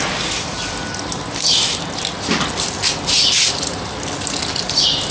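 A small bird repeats a short, high chirp about every two seconds over a faint steady hiss. There is a soft knock about two and a half seconds in.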